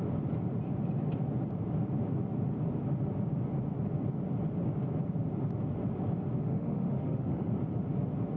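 Steady, even cabin noise of an airliner: engine and airflow noise that holds at one level throughout.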